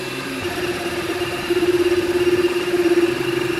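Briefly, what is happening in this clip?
MakerBot Replicator 2 3D printer running a print: its stepper motors give a steady whine of several held tones that swell and fade as the print head and build plate move.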